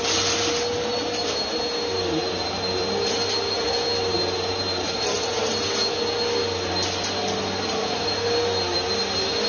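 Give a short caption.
Bissell upright vacuum cleaner running on carpet: a steady motor whine with occasional short crackles.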